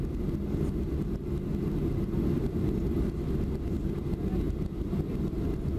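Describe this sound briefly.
Boeing 737-400's CFM56-3 turbofan engines at taxi power, heard from inside the cabin over the wing as a steady low rumble while the airliner taxis.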